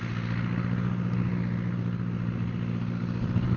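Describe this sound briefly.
Engine of a homemade wheeled farm vehicle running steadily as it drives through floodwater in a rice field.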